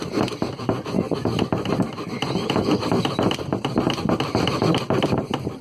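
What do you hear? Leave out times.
Multitool's small saw blade cutting through a thin wooden branch in quick back-and-forth strokes.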